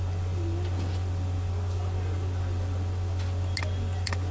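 Two computer mouse clicks, about half a second apart, near the end, over a steady low hum.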